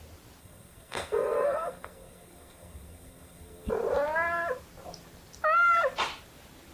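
A kitten mewing three times, each high call lasting about half a second to a second, the last one higher in pitch. A sharp click comes just before the first mew.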